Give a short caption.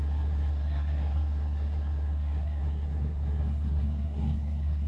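Heavy diesel truck engine running steadily at idle.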